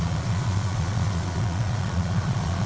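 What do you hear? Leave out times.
Union Pacific double-stack container freight train passing close by.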